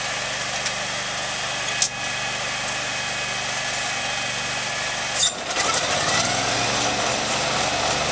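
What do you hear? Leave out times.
Scag Turf Tiger commercial zero-turn mower's engine running steadily while the mower is driven.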